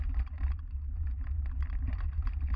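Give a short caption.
Mountain bike ridden over a rough dirt track: a steady low wind rumble on the microphone, under tyre noise and a constant clatter of small rattles and knocks from the bike over bumps.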